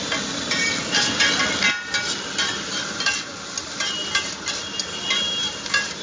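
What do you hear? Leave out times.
Metal spatula scraping and clanging on a hot street-stall pan as food is fried, over a steady sizzle.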